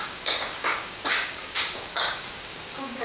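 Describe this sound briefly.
Slow, deliberate handclapping.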